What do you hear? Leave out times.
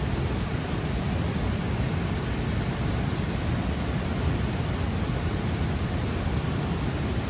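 Loud, steady rush of the Ohio River pouring through a dam and churning in the whitewater below it.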